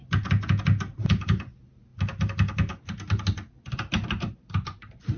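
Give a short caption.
Typing on an Ajazz K870T mechanical keyboard with Ajazz Red linear switches.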